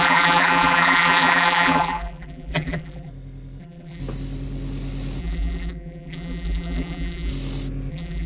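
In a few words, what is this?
hair dryer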